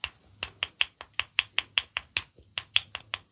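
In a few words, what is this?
wooden massage tool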